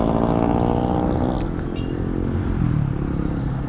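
Motorcycle engine running at low revs, a steady low hum, as the bike rolls slowly up to a stop.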